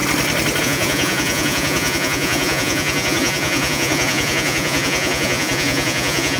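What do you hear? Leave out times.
Engine-driven irrigation water pump running steadily, with water gushing from its outlet pipe.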